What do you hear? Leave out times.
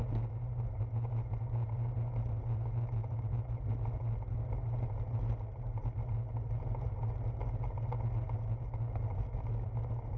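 Steady low rumble of bicycle tyres rolling over a brick-paved street, the vibration carried through the handlebar mount into the camera.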